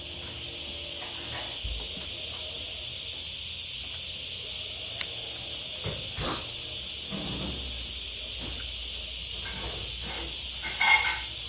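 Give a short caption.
Steady high-pitched hiss.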